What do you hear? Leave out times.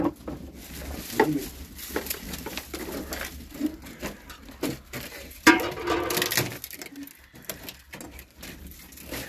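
Scattered clicks, knocks and clatter of pans and cooking utensils being handled.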